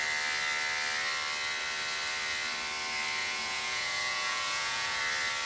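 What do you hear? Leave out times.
Electric dog-grooming clippers running with a steady buzz as they trim a miniature schnauzer's hair under the chin and down the chest.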